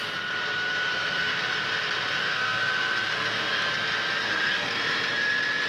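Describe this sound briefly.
Fire truck's diesel engine and midship fire pump running loud under throttle, with a whine that rises slowly in pitch as the engine is throttled up to raise discharge pressure.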